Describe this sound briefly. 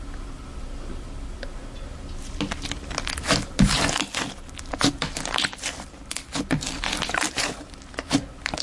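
Foamy slime made with glue and shaving cream crackling and popping as it is stretched and sags, its air bubbles bursting in dense runs of small clicks.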